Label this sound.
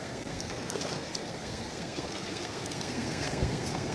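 water waves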